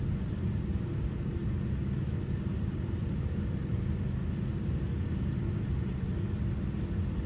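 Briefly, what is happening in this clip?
Cabin noise of a Boeing 787-10 while taxiing: the engines at low thrust give a steady rumble with a constant hum. It is heard from inside the cabin.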